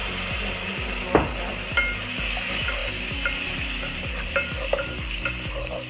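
Red chili paste frying in oil in a steel pot, sizzling steadily, while a spatula stirs and scrapes it with a few sharp taps against the pot; the loudest tap comes about a second in.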